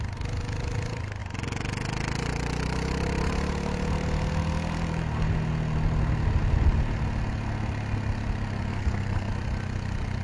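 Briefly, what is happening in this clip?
Motorcycle engine pulling along under throttle. Its pitch climbs.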